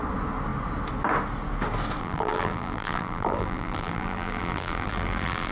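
Hard objects knocking and clinking on a wooden workbench as a circuit board with wires is handled and laid down: one sharp knock about a second in, two more about a second apart, then several light ticks.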